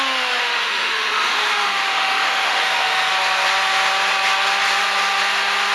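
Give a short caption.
Electric motor and propeller of a radio-controlled model aircraft whining, heard on board over a rush of wind.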